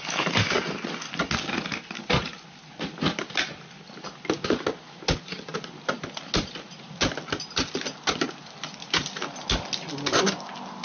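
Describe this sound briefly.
Ice axe picks and crampon points striking the ice of a frozen waterfall during a climb: many sharp knocks at irregular intervals.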